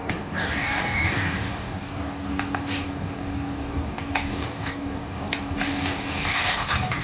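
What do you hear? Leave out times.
Small electric motors and plastic gearboxes of an RC excavator whining as it swings and lowers its arm and bucket into sand. A steady hum runs underneath.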